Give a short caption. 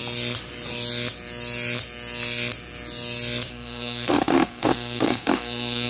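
Jacob's ladder arc from a 12,000-volt neon sign transformer buzzing with a steady electrical hum. The crackling hiss swells as the arc climbs the copper wires.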